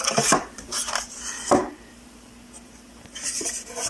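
Wooden-framed paintings handled in a stack: frames rubbing and scraping against each other in the first half second, a sharp wooden knock a little under two seconds in, and a softer rustle near the end.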